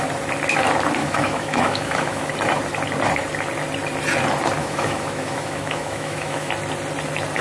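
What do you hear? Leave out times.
Dried lentil dumplings (badi) frying in mustard oil in a wok: a steady bubbling sizzle with scattered sharp clicks.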